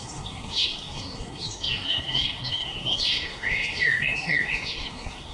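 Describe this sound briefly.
Many small birds chirping and twittering in a busy, overlapping chorus of short high notes.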